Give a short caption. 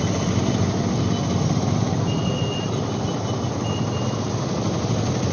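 Road traffic in heavy rain: vehicle engines and tyres on a wet road over a steady hiss of rain.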